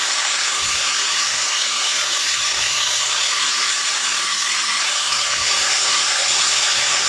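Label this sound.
angle grinder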